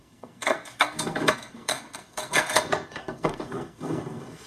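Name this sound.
tile cutter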